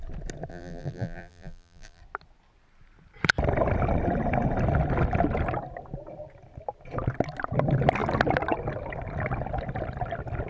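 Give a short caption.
Muffled water sound heard underwater: gurgling and bubbling.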